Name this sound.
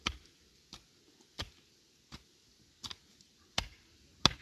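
tapping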